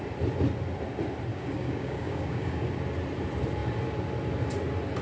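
Steady running rumble of an LHB Vistadome passenger coach moving along the track, heard from inside the coach, with two sharp clicks near the end.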